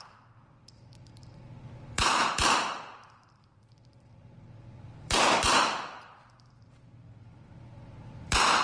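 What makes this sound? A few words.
gunshot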